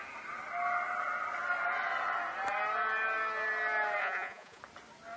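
Cows mooing, played back through a laptop's speakers: one moo trailing off at the start, a long drawn-out moo of about three and a half seconds, and another beginning near the end.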